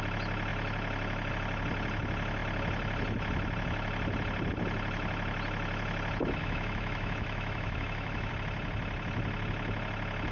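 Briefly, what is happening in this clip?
Sany mini excavator's diesel engine running steadily at a constant speed.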